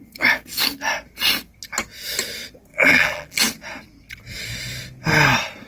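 A man gasping and breathing hard through his mouth, with short sharp intakes of air and sniffs, from the burn of very spicy noodles. Two louder voiced gasps come about three and five and a half seconds in.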